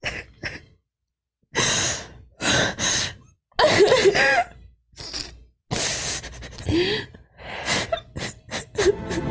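People crying: a run of short sobbing breaths, sniffles and gasps, some with brief whimpering rises in pitch.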